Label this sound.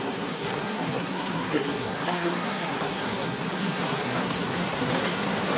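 patrol boat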